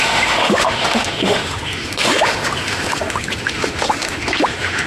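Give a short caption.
Fish feeding at the surface on floating feed pellets: irregular splashes and sharp slurping pops, a few of them louder.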